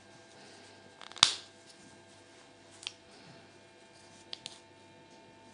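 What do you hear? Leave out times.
Small plastic Kinder Surprise toy parts being handled and snapped together: scattered sharp clicks and taps.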